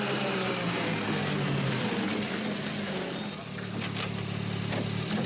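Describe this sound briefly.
Open military jeep's engine running as it drives up and slows.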